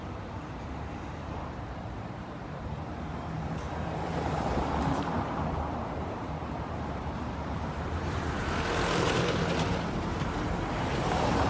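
Street traffic: car engines running low and cars passing over the cobblestones, with louder passes about three and a half seconds in and again near the end, the last as a taxi goes by close.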